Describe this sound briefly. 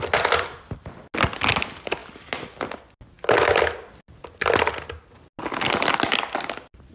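Frozen fruit pieces clattering and rattling into a plastic sectioned serving tray in about seven short bursts, with the crinkle of a plastic bag of frozen blackberries being handled.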